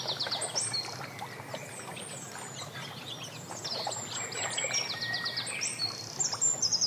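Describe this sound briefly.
Wild songbirds singing in repeated short phrases.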